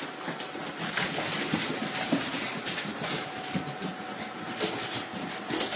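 Puppies' claws and paws scrabbling and clicking on a wooden floor as they scuffle and run: a busy, irregular patter of clicks and scuffs.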